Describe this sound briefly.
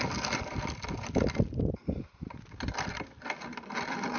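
Hand-cranked grain mill grinding dried corn kernels between its stones, set fine for a meal-like grind.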